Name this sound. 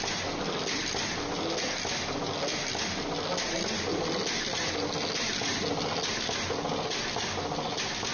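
machinery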